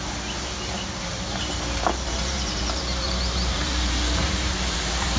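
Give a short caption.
Compact street sweeper working: its engine and suction fan running steadily with a hum under a dense hiss as the rotating side brushes sweep litter off the paving.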